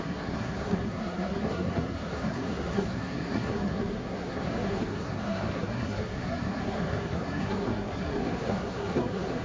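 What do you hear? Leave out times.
Meitetsu Panorama Car (7000 series electric train) running steadily at speed, heard from inside the car: a continuous hum with steady tones, wheel noise and rail-joint clatter.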